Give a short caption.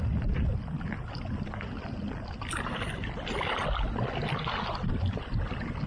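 Wind buffeting an action camera's microphone in irregular gusts, a low rumble that swells and fades, with a few stronger gusts along the way.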